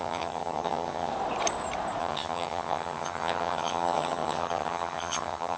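Handheld camera being carried while walking: a steady rustling hiss with scattered, irregular light ticks and clicks.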